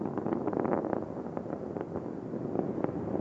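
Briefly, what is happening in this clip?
Space Shuttle Discovery's rocket motors during ascent, heard from the ground as a distant steady rumble with frequent sharp crackling pops.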